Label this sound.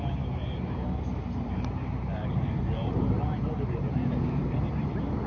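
airplane engine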